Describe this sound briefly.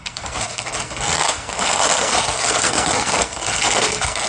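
Latex twisting balloons squeaking and crinkling as they are twisted and rubbed together by hand.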